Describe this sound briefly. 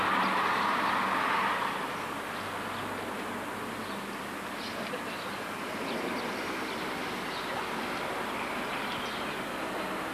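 Car engine running, with a low steady hum over general outdoor noise.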